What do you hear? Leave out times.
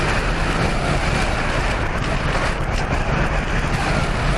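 Airflow rushing over an onboard camera on an RC slope glider gliding with its motor off: loud, steady wind noise, heavy in the low end, with faint wavering whistle-like tones.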